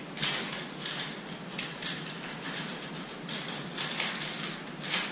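Crinkling and rustling of plastic handled in the hands: a run of short, irregular crinkles, with a sharper one about four and a half seconds in.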